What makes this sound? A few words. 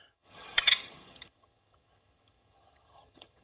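spoon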